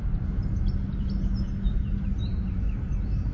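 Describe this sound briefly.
Outdoor park ambience: small birds chirping off and on over a steady low rumble.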